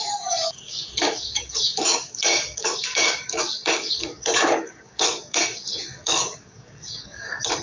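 Spoon stirring thick mashed baby food in a cooking pot, knocking and scraping against the pot about twice a second, the strokes thinning out near the end.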